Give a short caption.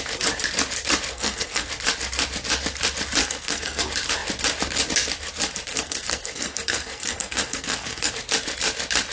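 Bow drill worked fast: the wooden spindle spinning against the fireboard gives a rapid, continuous rasping with each back-and-forth stroke of the bow, wood grinding on wood to build an ember.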